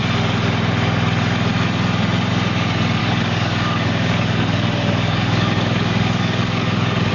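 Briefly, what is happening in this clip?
Woodland Mills HM126 bandsaw sawmill running, its gas engine at steady speed while the band blade saws through a log.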